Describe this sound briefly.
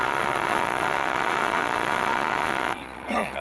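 Construction-site machinery noise: a steady engine running, loud and level, that starts and stops abruptly in blocks.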